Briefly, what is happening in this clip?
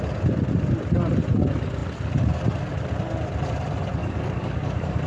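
A boat's engine running steadily at idle speed as the boat creeps along.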